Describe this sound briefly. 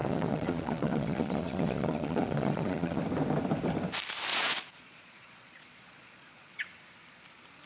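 Leaves being raked.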